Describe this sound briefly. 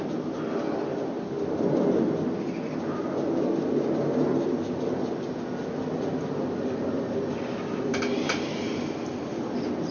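Dry bristle brush stroked across smooth hot-pressed watercolour paper, short scratchy strokes that come and go, over a continuous low background sound.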